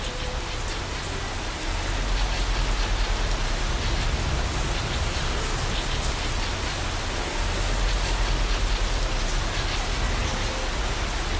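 Steady rain falling, with many small drop ticks, over a low rumble that grows louder about one and a half seconds in.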